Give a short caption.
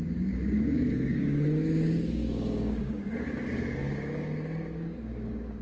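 Roush Mustang driving past, its exhaust going through mufflers that the owner is 99% sure are Spintechs.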